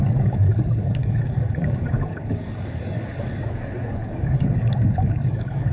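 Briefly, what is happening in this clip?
Scuba diver breathing through a regulator underwater.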